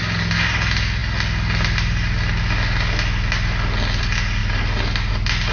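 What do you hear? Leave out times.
Electric arc welding.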